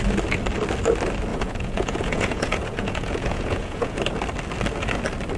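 Rain drops hitting a car's roof and windows, heard from inside the cabin: many irregular drop hits over a steady hiss, with no let-up.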